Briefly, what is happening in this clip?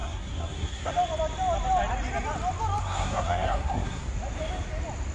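Football kicked during a five-a-side game on artificial turf: two sharp knocks.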